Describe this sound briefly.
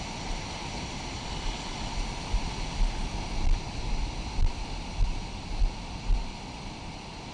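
Rushing river rapids, a steady roar of white water.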